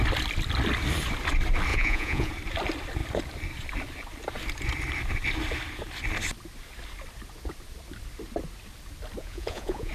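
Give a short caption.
Wind rumbling on the microphone and water slapping against the hull of an anchored jet ski, uneven and gusty.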